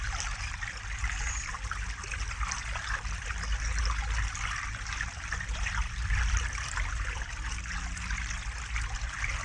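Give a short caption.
Small woodland stream trickling and splashing over a low cascade: a steady babble of running water with a low rumble beneath.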